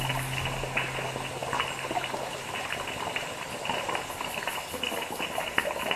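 Chicken pieces deep-frying in hot oil, sizzling steadily with a dense patter of small crackles.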